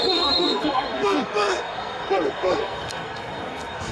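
Men's voices shouting short calls on a football field, growing fainter and dying away over about three seconds. A thin high tone rings briefly at the start.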